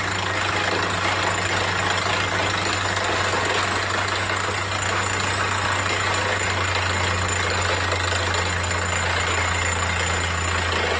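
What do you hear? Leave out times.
Truck-mounted borewell drilling rig running at work: a deep, steady engine hum under a loud rushing noise from the drilling and the muddy water and cuttings gushing out of the borehole.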